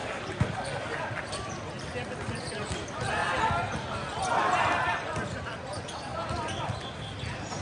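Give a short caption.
Volleyball play in a big, echoing hall: players shouting calls, with sharp smacks of hands on the ball and balls bouncing on the court floor. Underneath runs a constant din of many voices from the surrounding courts.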